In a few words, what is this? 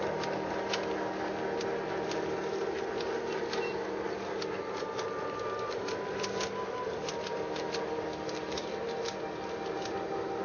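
model train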